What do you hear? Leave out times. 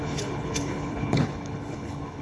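Metal spoon clinking against a ceramic bowl and plate: about half a dozen sharp clinks spread through.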